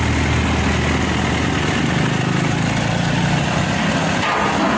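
Diesel engine idling steadily, its note shifting a little higher about two seconds in.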